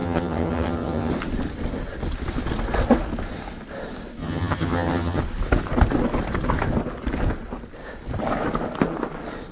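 Mountain bike riding down a dry dirt downhill trail: tyres rumbling over dirt and roots, with the bike rattling and knocking irregularly over bumps. Wind rushes over the chest-mounted microphone.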